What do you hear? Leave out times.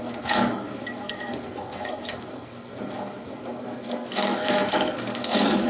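Peach-faced lovebird pecking and chewing at a hanging wooden-bead and bell toy.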